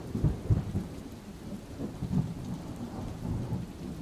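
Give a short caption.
Thunderstorm: steady rain falling.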